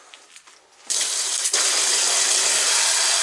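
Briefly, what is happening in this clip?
Pliers working a screw out of a rusty antique flat iron's wooden handle, with scattered clicks and scrapes.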